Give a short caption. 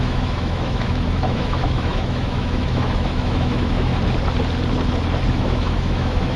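Steady wind and water noise on open water, with a low, even engine hum underneath from a motorboat running slowly.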